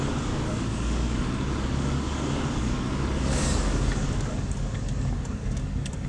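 Road and engine noise inside a moving car's cabin. A little before three and a half seconds in there is a brief hiss, after which the noise settles into a lower, steadier hum.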